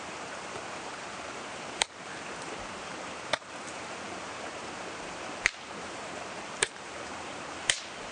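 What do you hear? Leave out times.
A river rushing steadily.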